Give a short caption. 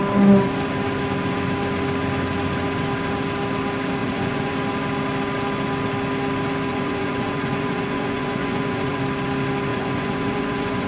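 Multirotor drone's motors and propellers whining steadily, heard close up: several held tones over a hiss. Lower tones shift pitch a couple of times late on.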